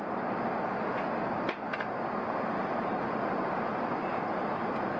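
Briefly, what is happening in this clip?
Steady cabin noise of a jet airliner in flight on its descent.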